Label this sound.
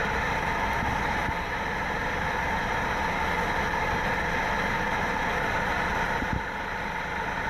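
ferry engine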